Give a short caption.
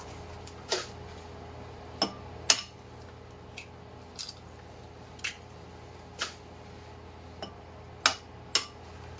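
Eggs cracked one after another on a glass bowl: a series of sharp taps and cracks of shell, with soft squishes as the eggs drop into the bowl.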